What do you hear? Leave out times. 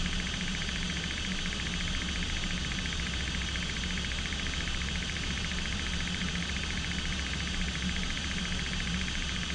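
Aircraft engines running steadily in level flight, heard inside the cockpit: a constant drone with a low hum and a higher whine that hold the same pitch throughout.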